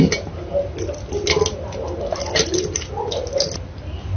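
Peeled litchi pulp being tipped from a bowl into a steel mixer-grinder jar: faint soft wet plops and a few light taps, the clearest tap just after the start.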